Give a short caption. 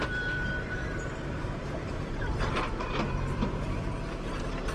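JCB backhoe loader's diesel engine running steadily while the backhoe digs, with metallic clanks and rattles from the bucket and arm.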